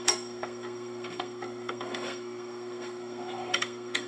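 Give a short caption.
Steady electrical hum with irregular metallic clicks and clinks from a wrench as a castle nut is tightened on a pickup's front suspension.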